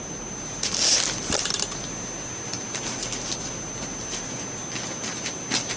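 Hands kneading and squeezing kinetic sand to soften it: a louder rustle about half a second in, a quick run of crackles just after, then scattered small crackles and rustles.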